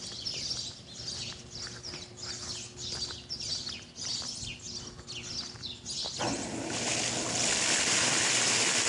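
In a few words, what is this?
pond fountain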